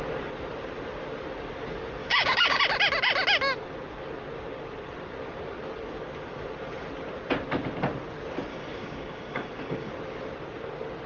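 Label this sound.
squeak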